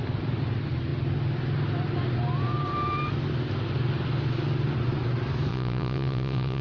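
A steady low rumble throughout, with one short, clear, whistle-like call about two and a half seconds in that rises and then holds.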